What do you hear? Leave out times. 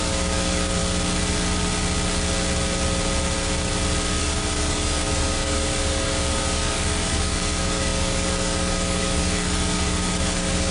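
Steady electrical hum and hiss.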